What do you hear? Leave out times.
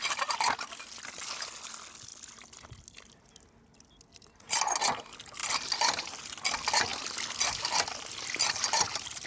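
Water from a hand pump gushing and splashing over hands and long kakdi cucumbers as they are rinsed.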